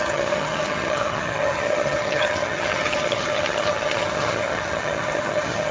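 Pottery wheel running with a steady whine while wet clay is worked on it, with a wet squishing and a few faint ticks.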